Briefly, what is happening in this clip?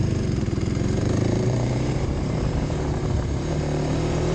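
Kawasaki D-Tracker's single-cylinder four-stroke engine under way.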